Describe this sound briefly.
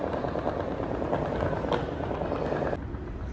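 Steady rumbling background noise of a large, empty subway station hall, with a few faint knocks.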